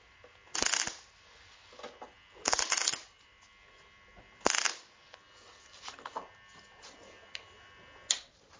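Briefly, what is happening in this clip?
MIG welder laying a row of short tack welds on thin steel body panel.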